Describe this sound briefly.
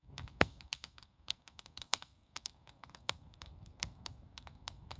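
Small wood campfire crackling.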